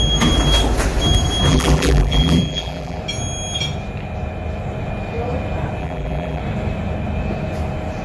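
EM Services–installed Shenyang Brilliant (BLT) passenger lift: the door buzzer beeps four times while the doors slide shut with a clunk about two seconds in. The car then starts upward with a steady low hum.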